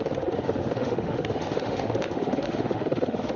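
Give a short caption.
Firefighting helicopter hovering low over a pond to take on water: a loud, steady rotor and engine noise. Many short crackles and rustles from leaves and branches close to the microphone run through it.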